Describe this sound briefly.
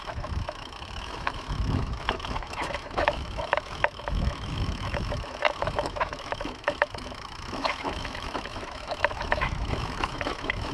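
Mountain bike riding down rocky singletrack: a continuous clatter and rattle of the bike and tyres over dirt and rocks. A low wind rumble on the microphone swells a few times.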